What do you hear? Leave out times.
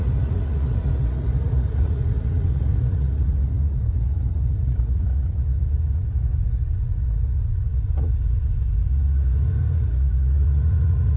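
1988 Porsche 911 Turbo's air-cooled, turbocharged 3.3-litre flat-six under way, heard from inside the cabin with steady road noise.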